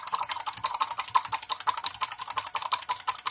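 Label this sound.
clicking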